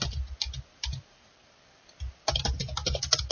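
Typing on a computer keyboard: a quick run of keystrokes, a pause of about a second, then a second, denser run of keystrokes.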